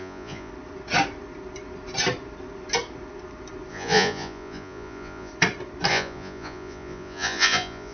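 Sheet-steel repair panel being bent and reworked by hand in a bench vise, knocking and scraping against the vise jaws in short separate clicks about once a second, with a quick cluster near the end.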